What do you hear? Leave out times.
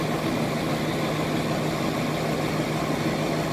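Engine of a crane truck running steadily while its truck-mounted crane lifts a statue.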